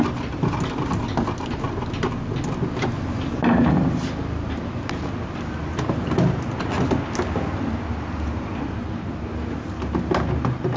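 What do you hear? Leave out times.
Scattered clicks, taps and knocks of a screwdriver and the plastic casing and ink-tank parts of an Epson L120 inkjet printer as it is screwed and snapped back together.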